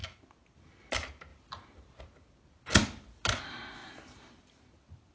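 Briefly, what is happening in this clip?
Hard plastic and aluminium parts of an electric pole saw knocking and clicking as the pole section is worked into the motor head's coupling, with short sliding scrapes. There are a few knocks.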